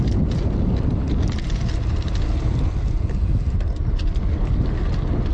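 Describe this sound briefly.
Wind rushing over the microphone of a gravel bike coasting fast downhill on a dirt road. Its 650b × 2.1 Terravail Rutland tyres crunch over loose dirt, with many scattered small clicks and rattles.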